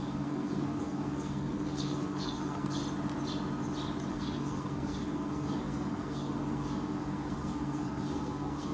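A small bird chirping: a run of short high notes, about two a second, clearest in the first half and fading later, over a steady low hum.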